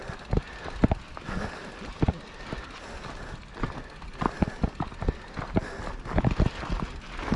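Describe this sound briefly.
Mountain bike rattling over a rough dirt and gravel trail: irregular clicks and knocks from the bike's parts over a steady crunch and rush of noise.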